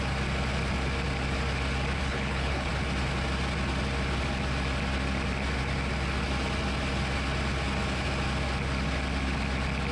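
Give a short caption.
Steady drone of a Tecnam P2002 Sierra's Rotax 912 flat-four engine and propeller, heard inside the cockpit, held at constant power with no change in pitch.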